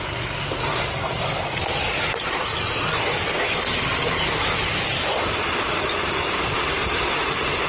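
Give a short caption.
Chicken pieces frying in hot oil and curry paste in a pot, a steady sizzling hiss, with a few sharp knocks of a spoon or spatula against the pot as they are stirred.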